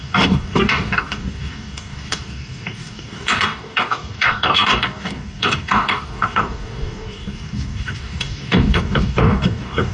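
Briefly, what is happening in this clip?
Metal clicks, knocks and scrapes of a steel lower shock bolt, spacer and nut being worked into a sway-bar bracket by hand. The sounds come in scattered bursts.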